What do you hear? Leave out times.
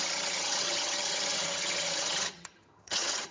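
Cordless impact driver hammering a self-tapping screw in through a half-inch socket.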